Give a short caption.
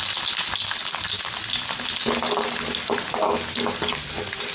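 Garlic cloves sizzling and crackling in hot coconut oil, the sizzle slowly dying down.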